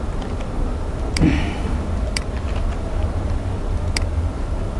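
Computer mouse clicking, four single sharp clicks spaced one to two seconds apart, over a steady low hum.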